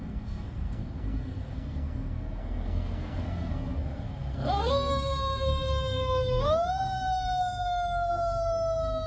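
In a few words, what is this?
fire engine siren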